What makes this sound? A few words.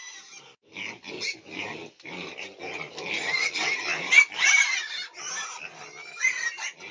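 pig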